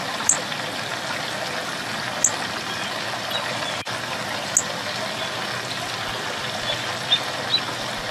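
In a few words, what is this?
cardinal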